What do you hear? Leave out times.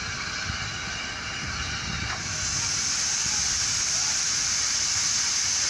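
Steam whistle of an ex-LNER J94 (Austerity 0-6-0 saddle tank) locomotive.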